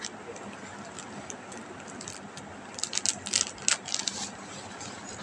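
A quick cluster of light clicks and crinkles from a small packet of thin metal hoop earrings being unwrapped and handled, about three seconds in, over a low steady background.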